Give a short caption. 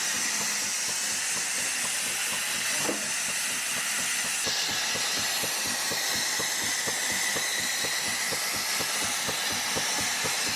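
Stationary steam engine running under steam: a loud, steady hiss of escaping steam with the engine's fast, even exhaust beat running through it.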